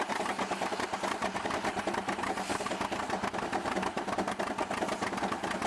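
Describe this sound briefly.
Steam traction engine working hard under load pulling a gang plow, its exhaust beating in a rapid, steady rhythm.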